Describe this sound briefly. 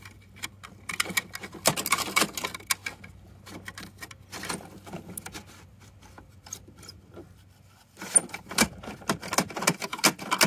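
Plastic toy side-loader garbage truck's lifting arm being cranked by hand: runs of rapid plastic clicking and rattling with short pauses between them.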